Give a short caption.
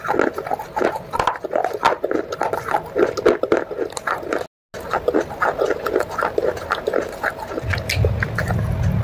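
Close-up crunching and chewing of wet clay pot pieces: rapid, crisp crunches one after another.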